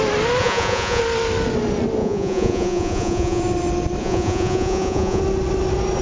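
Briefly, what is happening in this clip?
Six Cobra CM2208-20 2000kv brushless motors spinning 6-inch HQProp 6045 propellers on a hexacopter in flight, a loud steady whine heard from on board.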